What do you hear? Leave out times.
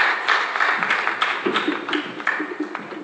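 Audience applauding.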